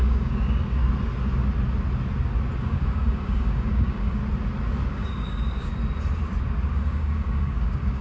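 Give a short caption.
Freight train tank cars rolling past, heard from inside a parked car: a steady low rumble.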